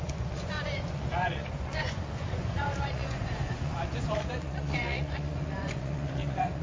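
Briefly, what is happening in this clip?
A vehicle engine idling close by: a steady low rumble, with faint voices of people talking in the background.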